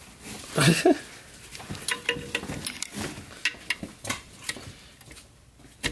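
Scattered small clicks and scrapes of gloved hands squeezing and working the clip of a car horn's wiring connector to free it, with a short vocal sound about a second in.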